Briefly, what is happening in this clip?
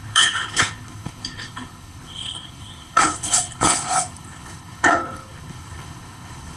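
Kitchen utensils and dishes clinking and knocking against each other and the pan.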